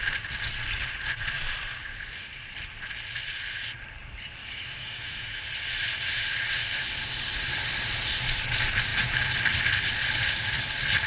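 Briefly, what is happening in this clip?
Skis or a board sliding downhill on packed snow: a steady scraping hiss that grows louder and softer in long stretches, over a low wind rumble on the microphone.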